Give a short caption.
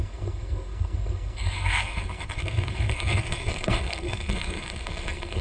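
Newborn Pembroke Welsh corgi puppies nursing pressed against the camera: low, muffled rubbing and bumping of fur on the microphone.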